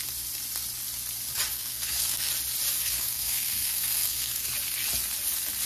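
Shrimp sizzling steadily in melted butter and garlic in a nonstick frying pan, stirred and turned with a silicone spatula partway through.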